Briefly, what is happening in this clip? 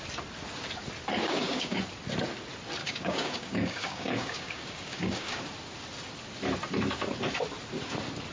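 Wild boar sow and her striped piglets grunting and squealing while the piglets suckle: a run of short, irregular calls, some higher-pitched than others.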